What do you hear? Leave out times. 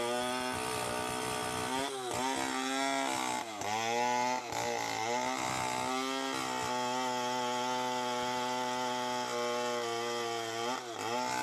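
A large two-stroke 070 chainsaw running at high speed, cutting lengthwise along a soft coconut palm log. Its pitch dips briefly and recovers several times.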